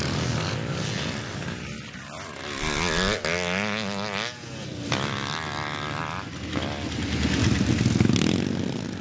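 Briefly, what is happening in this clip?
Vintage scramble motorcycles racing: engines revving hard, their note repeatedly rising and falling as riders open and shut the throttle, with more than one bike heard at once.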